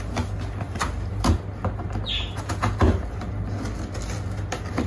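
Kitten playing in a cardboard box: scattered taps and scrapes on the cardboard, with a sharp knock about three seconds in and a short high squeak just before it.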